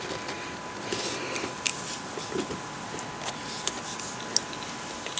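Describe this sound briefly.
Handwriting on a lined notebook page: the writing tip scratches across the paper in short, irregular strokes.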